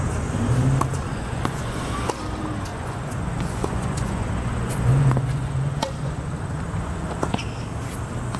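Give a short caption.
Tennis rally on an outdoor hard court.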